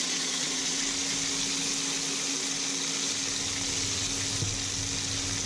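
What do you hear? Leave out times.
Bacon-wrapped eye fillet steaks sizzling in hot rosemary-and-garlic butter in a pan, a steady frying hiss, as they are turned onto their sides with tongs. A steady low hum sits underneath.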